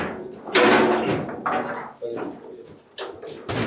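Table football ball and rods knocking on a foosball table during play. The loudest crack, about a second in, rings on, and lighter clacks follow every half second or so. The goal that ends the point falls in this stretch.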